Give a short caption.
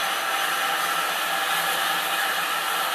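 Standing steam tank locomotive hissing a steady stream of escaping steam from low down at its buffer-beam end.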